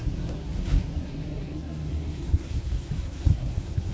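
Cloth rag rubbing paste wax onto a wooden tabletop edge, with a few small knocks, over a steady low hum.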